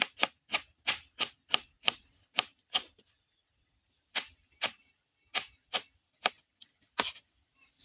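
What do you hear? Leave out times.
Kitchen knife chopping raw potato into thin strips on a wooden cutting board.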